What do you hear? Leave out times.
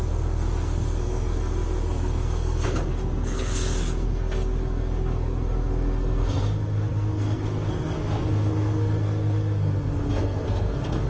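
Bizon combine harvester's diesel engine running steadily, heard from inside the cab.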